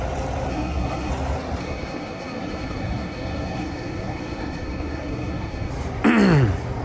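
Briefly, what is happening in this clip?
Steady low rumble of a pickup truck's engine idling.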